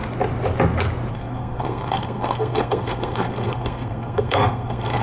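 Plastic mailer bag crinkling and rustling in scattered small clicks as a cardboard box is pulled out of it, with one louder crackle near the end.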